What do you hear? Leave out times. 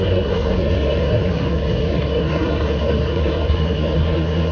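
Harrison lathe running with its chuck spinning while an insert-tipped tool turns a steel pin: a steady machine hum carrying several fixed tones.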